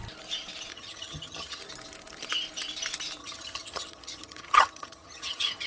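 Close-miked eating sounds: faint wet clicks and smacks of chewing biryani, with fingers picking at rice and tearing chicken, and one sharper click just before five seconds in.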